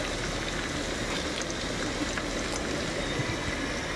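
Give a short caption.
Paneer cubes deep-frying in hot oil in a black iron pan: a steady, even sizzle, with a few light clicks of a metal fork against the pan.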